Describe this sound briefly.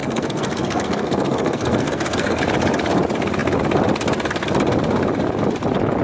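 A WWII fighter's radial engine running steadily at low power as the plane taxis, its propeller turning.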